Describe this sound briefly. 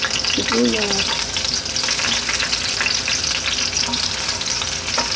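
Chopped garlic sizzling in hot cooking oil in a pan as it is sautéed.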